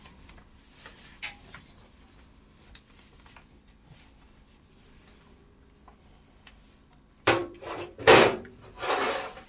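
Household cleaning handling: faint scattered clicks, then a quick cluster of sharp knocks about seven and a half seconds in, followed by a brief rubbing swish.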